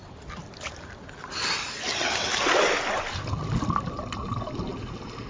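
Water splashing and rushing as a scuba diver ducks under the surface, followed by muffled underwater bubbling.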